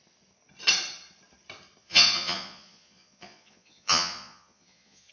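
A metal slotted spoon scraping and knocking against a steel cooking pot three times, each stroke ringing briefly, with a few small clinks between.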